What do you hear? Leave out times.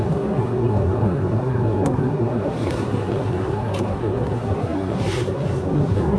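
Steady road and engine noise heard from inside the cabin of an Audi Q5 driving at moderate speed, with a few faint clicks.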